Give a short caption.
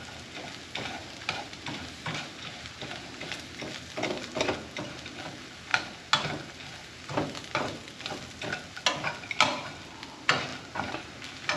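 Spatula stirring and scraping a dry mix of bacon, croutons and stuffing in a skillet.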